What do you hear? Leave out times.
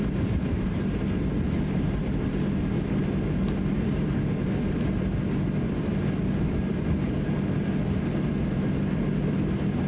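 Steady cabin noise of a Boeing 737-800 rolling along the ground after landing, its CFM56 engines at idle, with a steady low hum through it.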